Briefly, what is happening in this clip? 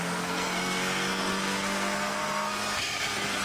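2014 MINI Cooper S's turbocharged four-cylinder engine pulling hard.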